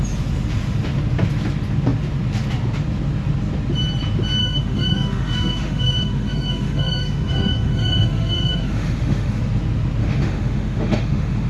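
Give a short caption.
Steady running rumble of a CFL regional express train heard from inside the carriage, wheels on rail.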